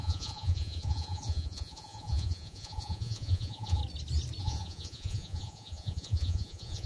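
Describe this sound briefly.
Birds calling.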